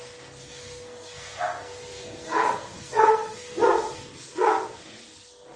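A dog barking five times in quick succession, starting about one and a half seconds in, the barks a little under a second apart.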